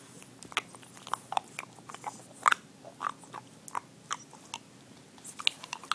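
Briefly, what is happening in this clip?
English bulldog puppy chewing a bottle cap.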